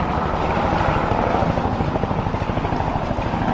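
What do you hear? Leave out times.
Robinson R44 Clipper II helicopter hovering and flying.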